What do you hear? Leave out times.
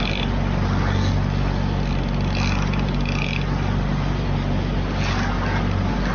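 Small boat's outboard motor running steadily under way, with water rushing and splashing along the hull.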